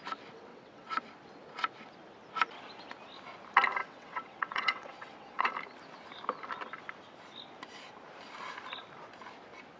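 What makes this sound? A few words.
knife chopping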